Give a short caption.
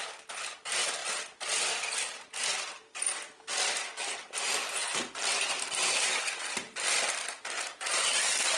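Tyco Monster Traxx RC toy's electric drive motors and gearboxes whirring, with its treads clattering, in short bursts that start and stop sharply as the throttle is worked on high speed with a fully charged battery.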